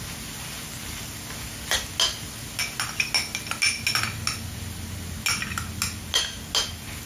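A metal spoon clinking against metal cookware while cooking: a quick, uneven run of sharp, ringing clinks starting about one and a half seconds in and lasting until near the end.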